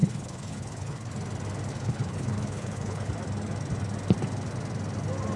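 Footballs being kicked now and then on a training pitch: a few short, sharp thuds, the loudest about four seconds in, over a steady background hiss.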